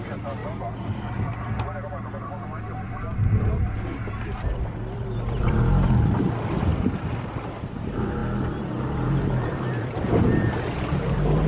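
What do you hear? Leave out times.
Safari minivan engine running at low speed over rough, rutted ground toward a stream crossing, with repeated knocks and rattles from the jolting body.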